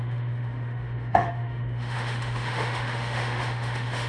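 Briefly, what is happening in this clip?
Aluminium foil crinkling and rustling as it is folded and crimped shut around a rack of pork ribs, with a couple of sharper clicks, over a steady low hum.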